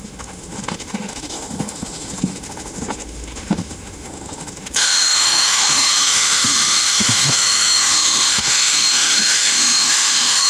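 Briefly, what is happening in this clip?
Cordless drill spinning a carpet brush attachment to scrub shampoo into car floor carpet: a steady high motor whine with scrubbing noise.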